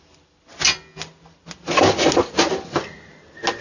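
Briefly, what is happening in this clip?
Firewood pieces and a metal peel knocking and clattering inside a wood-fired oven as the fire is tended, with scattered small clicks.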